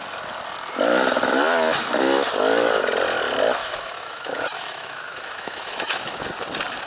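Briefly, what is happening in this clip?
Enduro motorcycle engine revving up and down in repeated bursts as the throttle is opened and closed.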